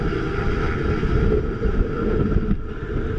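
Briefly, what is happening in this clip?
Black Hawk helicopter hovering close overhead: steady rotor and turbine noise, with rotor-wash wind battering the microphone.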